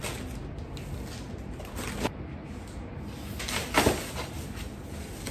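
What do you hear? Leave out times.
Plastic grocery bag rustling and crinkling as it is handled, in a few short bursts.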